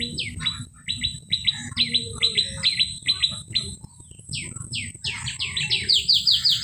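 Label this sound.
bird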